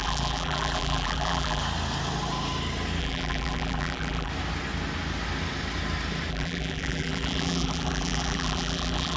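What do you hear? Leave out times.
Ride-on double-rotor power trowel's engine running steadily while its blades float and finish fresh concrete.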